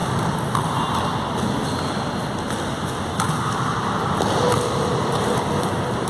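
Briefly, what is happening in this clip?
Footfalls and light thuds of players running and hopping over mini hurdles on an indoor gym floor, scattered through a steady rushing noise in the hall.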